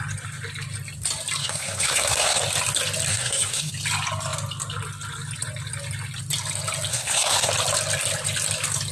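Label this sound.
pouring water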